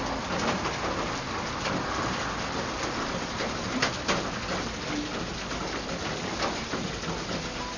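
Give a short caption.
Spring rain falling steadily: an even soft hiss with scattered drops ticking on a surface.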